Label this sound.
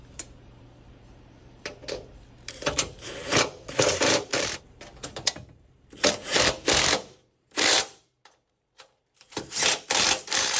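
impact driver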